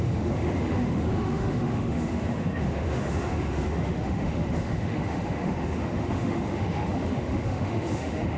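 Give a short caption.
Passenger train coaches rolling past close by: a loud, steady rumble of steel wheels on the rails, with the clack of the wheels over rail joints.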